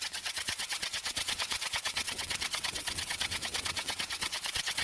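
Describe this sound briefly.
TAM tip-jet rocket engines on the Intora rocket helicopter's rotor blades firing as the rotor turns.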